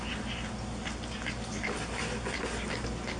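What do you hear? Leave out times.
Cat chewing and tearing blades of cat grass, a run of small crunching clicks.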